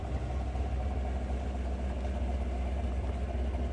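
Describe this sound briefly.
Twin-turbo 2005 Pontiac GTO V8 idling with a low rumble and a brief rev while staging.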